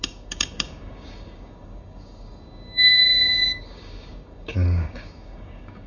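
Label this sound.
relay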